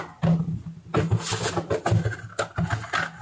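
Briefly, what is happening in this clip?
Handling noise from a plastic power-adapter case and its cord: irregular clicks and knocks of plastic parts as the case is taken apart, a few of them sharper.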